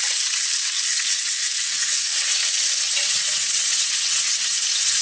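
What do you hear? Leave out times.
Oxtail pieces sizzling in hot oil in a frying pan as they brown: a steady frying hiss.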